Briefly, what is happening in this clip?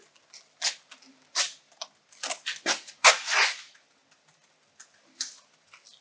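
Wet GFRC concrete being poured from a bucket and spread by gloved hand in a mould: a string of short, sharp, irregular splats and scrapes.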